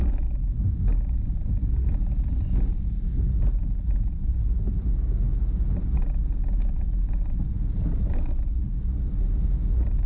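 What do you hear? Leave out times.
Steady low rumble of a car driving on a wet road, heard from inside the cabin, with tyre and road noise and occasional faint knocks.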